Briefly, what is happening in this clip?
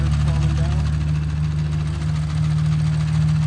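BMW N54 twin-turbo inline-six idling after a cold start, breathing through open cone air filters on its upgraded turbos.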